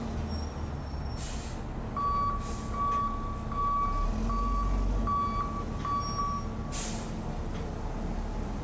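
Front loader garbage truck's engine running as it backs up, its backup alarm beeping six times at a steady pace. Short air-brake hisses come just before the beeps start and again as they stop.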